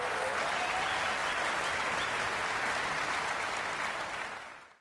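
Audience applauding, a dense steady clapping with a few faint shouts in it, fading out quickly near the end.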